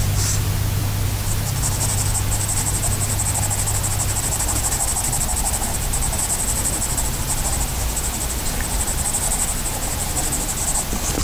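Graphite pencil scratching faintly on drawing paper in quick, short shading strokes. Near the end there is a louder rustle as the hand comes off the paper.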